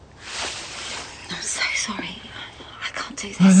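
Two people kissing: close breathy breathing with small lip smacks, then a voice starting to say "it's all right" near the end.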